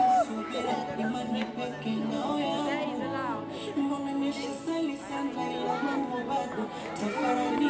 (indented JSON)
{
  "title": "AfricanTide, Igglehorst, Dortmund - Sounds of Solidarity...",
  "date": "2017-07-15 15:44:00",
  "latitude": "51.51",
  "longitude": "7.41",
  "altitude": "86",
  "timezone": "Europe/Berlin"
}